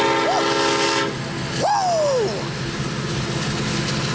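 Union Pacific 1989, an SD70ACe diesel locomotive leading a stack train: its air horn holds a chord that cuts off about a second in. The diesel engines of the lead locomotives then run on with a steady low drone as the train comes on.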